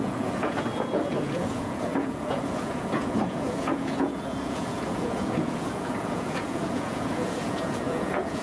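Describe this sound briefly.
Cut raw potato sticks being tossed and mixed by hand in a steel bowl, with many small clicks and rustles, over a steady hiss.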